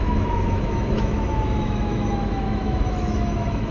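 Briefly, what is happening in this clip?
Steady hum and rush inside a Newag Impuls 2 electric multiple unit standing at a station, with a thin steady high tone.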